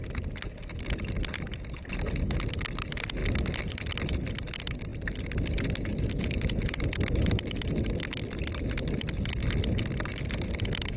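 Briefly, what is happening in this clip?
Strong wind buffeting the microphone in gusts, a loud low rumble that swells and eases, over rain and choppy lake water.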